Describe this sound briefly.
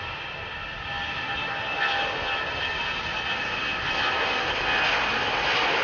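Airbus A320-family twin-engine jet airliner on its take-off run at full power.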